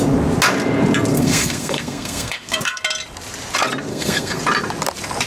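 Hammer blows and metallic clinks on a seized rear drum-brake shoe of a GMC 7000 truck: one hard blow about half a second in, then lighter knocks and clinks with brief ringing. A steady low background noise drops away partway through.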